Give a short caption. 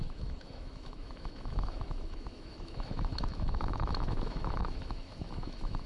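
Mountain bike riding over a gravel forest track: tyres crunching and the bike rattling over stones, with wind rumbling on the camera microphone.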